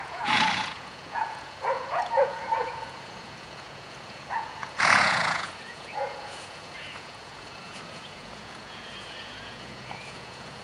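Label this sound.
horse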